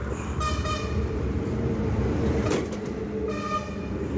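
A vehicle horn toots briefly twice, about half a second in and again about three and a half seconds in, over a steady engine running. A sharp click comes near the middle as the metal side panel of the New Holland 3630 tractor's bonnet is unlatched and swung open.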